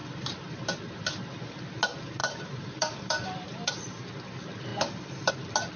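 A spatula clinking and scraping against a wok as fish pieces are stirred in a simmering tomato sauce: about a dozen sharp clinks, roughly two a second, over a steady sizzle.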